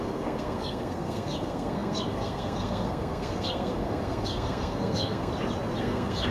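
Small birds chirping in quick short calls over a steady low rumble of container freight wagons rolling away along the track.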